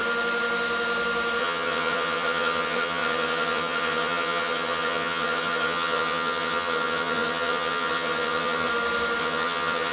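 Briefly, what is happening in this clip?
Wood lathe running at a steady speed: an even motor hum made of several steady tones, with no change in pitch or level.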